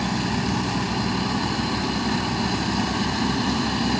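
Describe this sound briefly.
Massey Ferguson 241 tractor's diesel engine running steadily, with an even low pulse.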